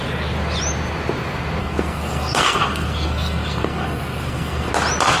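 Cricket bat striking a cricket ball in the nets: a sharp wooden crack right at the start, another about two and a half seconds in, and two knocks in quick succession near the end.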